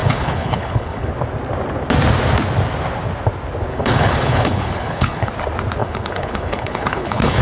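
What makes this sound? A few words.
fireworks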